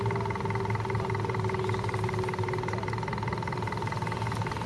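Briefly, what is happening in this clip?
Electric motor and gear drive of an RC scale crawler truck whining steadily as it crawls slowly over a dirt trail.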